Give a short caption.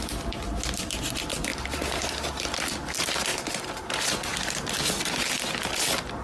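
A plastic poly mailer being torn open and crinkled by hand.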